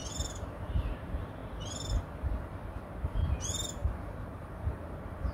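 A small songbird singing a short, high-pitched phrase four times, about every second and a half to two seconds. Irregular low rumbling thumps run underneath.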